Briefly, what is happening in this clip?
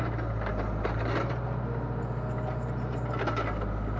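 Backhoe loader's diesel engine running steadily under load while the backhoe works, with scattered knocks and clunks as soil is pushed back into a pit.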